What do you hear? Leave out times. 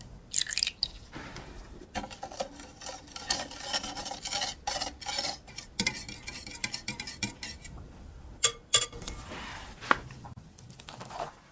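Wire whisk beating a runny egg, milk and oil batter in a glass bowl.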